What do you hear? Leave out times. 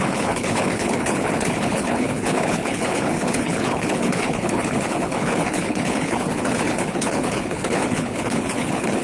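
Heavy rain pouring down steadily, an even, dense hiss of falling drops.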